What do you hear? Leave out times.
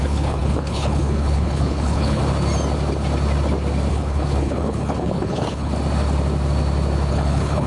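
A fishing boat's engine running steadily under way, a loud, even low drone, with wind and rushing water over it. A few faint, short, high squeaks come now and then.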